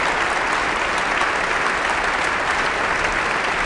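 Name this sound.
applause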